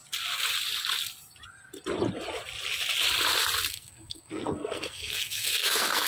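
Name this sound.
water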